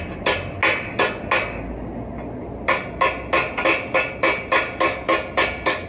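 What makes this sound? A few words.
hammer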